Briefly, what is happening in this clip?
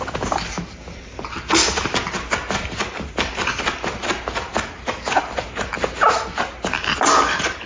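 A tiny, agitated dog yapping in short, sharp bursts with whimpering between them.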